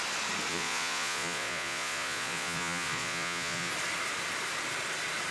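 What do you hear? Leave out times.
Heavy rain pouring down in a storm, a loud, steady hiss.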